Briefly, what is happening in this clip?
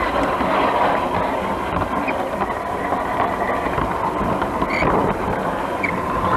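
G scale model train running along garden railway track, heard from a camera riding on one of its wagons: a steady rolling rumble of wheels on rails, with occasional sharp clicks.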